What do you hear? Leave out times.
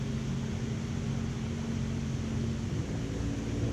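Sea-Doo personal watercraft engine running steadily at low, idle-like speed, with water noise around the hull.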